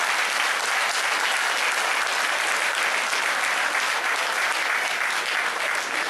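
Football stadium crowd applauding, a steady patter of clapping throughout. A short pitched tone, like a horn, sounds briefly near the start.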